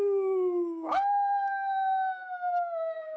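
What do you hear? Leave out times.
Small terrier-type dog howling.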